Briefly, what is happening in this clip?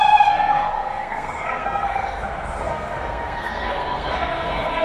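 Crowd of runners in a concrete road tunnel: many footfalls and overlapping voices.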